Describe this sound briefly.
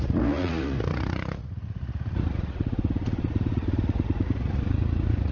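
Dirt bike engine heard from the rider's helmet, with the throttle rising and falling as it works along a rough trail.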